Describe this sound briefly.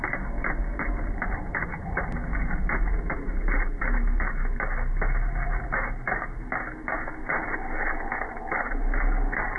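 Slowed-down, pitched-down audio from a slow-motion recording.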